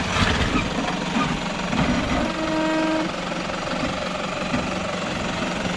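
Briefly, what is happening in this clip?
A vehicle driving over rough ground: engine noise under steady rattling and jolts.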